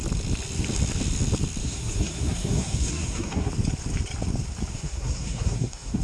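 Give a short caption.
Canyon Grail gravel bike riding over a leaf-covered dirt trail: a steady rumble of wind buffeting the handlebar-mounted camera's microphone, mixed with tyre and trail noise.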